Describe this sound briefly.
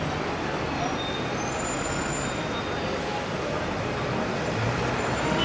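Steady road traffic in a busy city street: double-decker buses, cars and vans passing close by, with a faint murmur of voices under it.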